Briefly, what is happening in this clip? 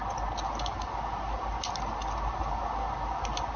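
Light metallic clicks and ticks from a thin shim being worked in around the plug of a brass lock cylinder, so that the plug can be pulled out.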